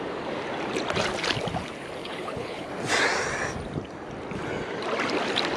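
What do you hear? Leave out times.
Ocean surf washing in the shallows, with wind buffeting the microphone in uneven gusts.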